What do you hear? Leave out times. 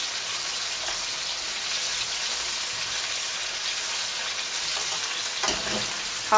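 Whole shell-on shrimp deep-frying in a wok of hot oil.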